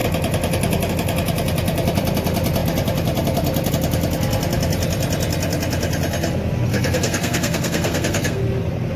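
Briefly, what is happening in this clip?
Diesel engine of a JCB 3DX backhoe loader running hard while it digs, a fast rattle over a steady low drone.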